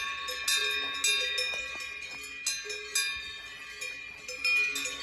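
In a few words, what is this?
cowbell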